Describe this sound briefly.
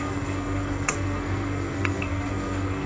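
Fork and spoon clicking and scraping against a bowl of noodles in scattered light clinks.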